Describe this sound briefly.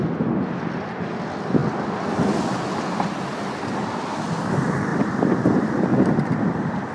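Street traffic noise, loud and even, with wind buffeting the microphone.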